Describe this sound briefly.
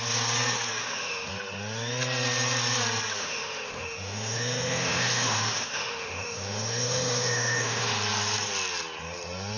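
Gasoline brush cutter running with a metal blade, cutting grass and weeds.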